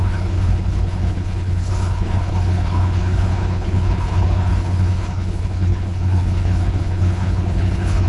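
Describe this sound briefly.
Steady low drone of a diesel freight locomotive running at speed, heard inside its cab, with a few sharp clicks.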